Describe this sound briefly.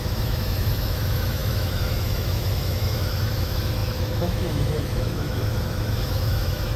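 Heavy rotator tow truck's diesel engine running steadily with its hydraulics working, a constant low rumble.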